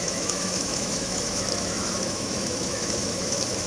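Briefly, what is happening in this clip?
Onions, tomato and chopped green chilies frying in hot oil in a pan, a steady hiss-like sizzle, with a faint low steady hum underneath.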